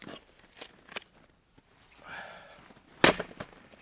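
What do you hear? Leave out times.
Axe splitting firewood.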